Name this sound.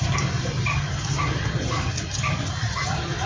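animal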